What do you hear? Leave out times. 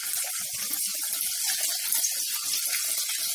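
Grated-potato pakoras frying in hot oil in an aluminium kadhai.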